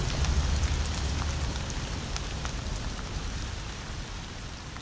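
Rain falling, with scattered drop ticks over a steady hiss and a low rumble that dies away about two seconds in. The whole sound fades out gradually.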